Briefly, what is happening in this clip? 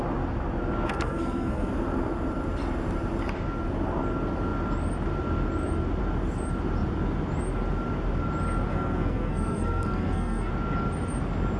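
Steady rumble of a New York City subway 1 train of R62A cars approaching on an elevated steel viaduct, mixed with city street traffic.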